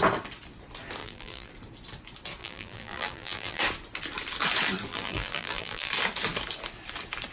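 Foil wrapper of a Topps baseball card pack crinkling and tearing as it is opened by hand, with the cards clicking as they are handled. Quick irregular crackles, the loudest a sharp crackle a little over three seconds in.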